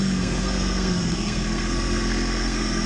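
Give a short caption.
Snowmobile engine running steadily while riding.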